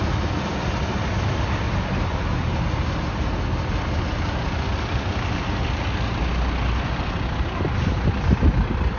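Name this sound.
fire truck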